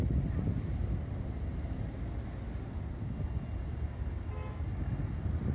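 Steady city street traffic noise: motor vehicles running and passing, with a louder low rumble for a moment at the start.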